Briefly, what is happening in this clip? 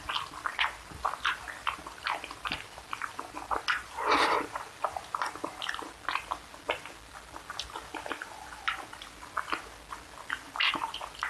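Close-up, faint eating sounds of a person eating rice and egg curry by hand: many short, wet chewing clicks and lip smacks all through.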